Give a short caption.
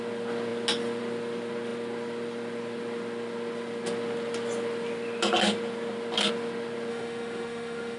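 Steady electrical hum under a few sharp clicks and knocks of plywood pieces and plastic bar clamps being handled on a wooden workbench.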